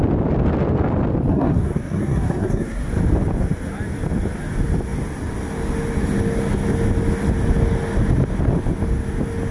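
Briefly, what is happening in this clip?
Airport apron noise from parked jet airliners: a steady engine rumble with a thin high whine, and wind on the microphone.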